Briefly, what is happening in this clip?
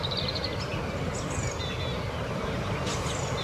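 Small birds chirping and singing over a steady rural background noise.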